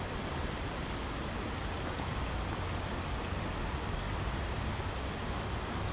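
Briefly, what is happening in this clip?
Steady outdoor background noise.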